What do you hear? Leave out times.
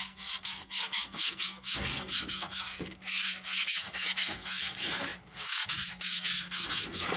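Fine sandpaper rubbed by hand in rapid back-and-forth strokes against the cast-iron cylinder walls of a small-block Chevy 350 engine block, wet with WD-40, to take off light surface rust.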